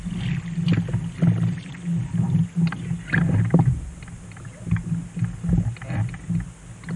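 Kayak paddle blade sweeping and skipping across the water's surface, splashing irregularly, with a steady low rumble underneath.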